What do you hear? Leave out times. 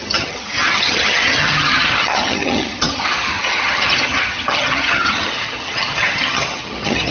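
Chicken, potatoes and tomatoes sizzling and bubbling in a non-stick wok on a gas burner, with scattered scrapes and taps of a spatula against the pan as the pieces are turned.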